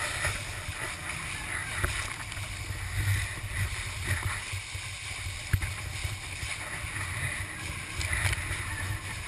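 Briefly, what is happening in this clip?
Kiteboard skimming and slapping over sea chop with wind buffeting the microphone: a constant low rumble broken by irregular thumps and splashes.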